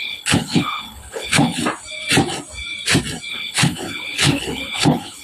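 A kitchen knife chopping chives on a wooden cutting board: a steady run of sharp knocks as the blade cuts through to the board, about four every three seconds.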